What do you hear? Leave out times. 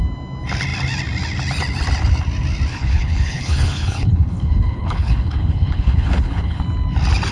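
Axial SCX24 micro RC crawler's small electric motor and gears whining while its tires scrabble on rock during a climb. The sound changes abruptly several times as short attempts are cut together.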